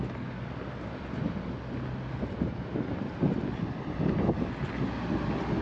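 Wind buffeting the microphone over the steady low hum of running rooftop air-conditioning units.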